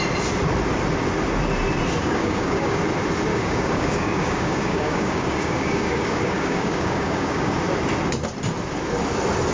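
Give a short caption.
Carriage noise of an 81-765.2 "Moskva" metro train running and coming to a stop at a station.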